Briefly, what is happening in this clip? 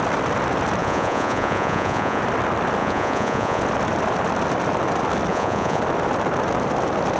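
Steady noise of a light propeller aircraft in flight: the engine and the rush of air over an outside-mounted camera, one even level throughout.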